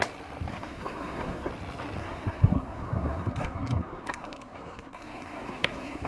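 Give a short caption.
Mountain bike rolling fast down a dirt trail: tyres rumbling over dirt and stones, the bike rattling with frequent sharp knocks, and wind on the microphone.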